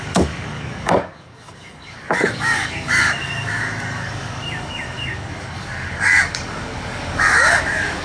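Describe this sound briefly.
A large curved knife chopping fish on a wooden cutting table: sharp chops at uneven intervals, about nine in all, mostly in the first two-thirds. Crows caw again and again throughout.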